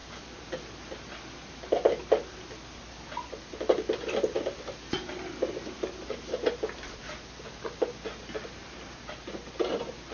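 Light, scattered clicks and crinkles from handling a clear plastic soda-bottle dome and squeezing a nearly empty tube of E6000 glue onto its rim. There is a small cluster about one and a half seconds in and a busier run in the middle.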